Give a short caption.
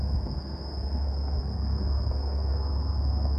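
Insects chirring in one steady, unbroken high-pitched tone, over a steady low rumble.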